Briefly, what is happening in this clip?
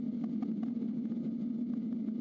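A fan running steadily through a 3D-printed PLA silencer.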